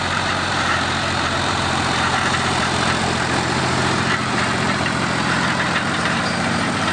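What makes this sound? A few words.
tractor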